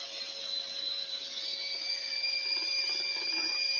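Scroll saw running with its blade in a wooden workpiece that is being backed up through its own cut: a steady mechanical hum with a high whine that steps up in pitch about one and a half seconds in.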